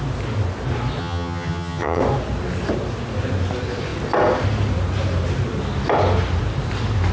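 Three sharp knocks about two seconds apart, with a fainter click near the end, as a new water pump is worked into its seat on the engine block of a Peugeot 407 1.8 during a timing belt replacement.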